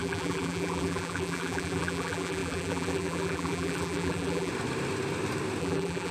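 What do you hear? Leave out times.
Engine-driven rice thresher, powered by a small Loncin petrol engine, running steadily while rice sheaves are fed into its threshing drum.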